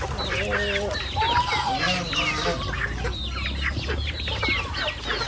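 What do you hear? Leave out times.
A flock of chickens clucking and chirping, with many short calls overlapping without a break and a few longer calls standing out. A steady low rumble runs underneath.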